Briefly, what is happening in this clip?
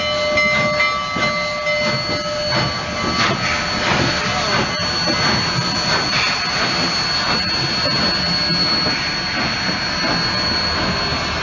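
Union Pacific 844, a 4-8-4 steam locomotive.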